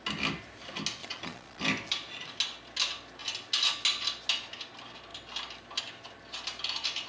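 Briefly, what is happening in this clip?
Lug nuts being spun off the wheel studs by hand, with irregular metal clicking and scraping against the loosened brake rotor.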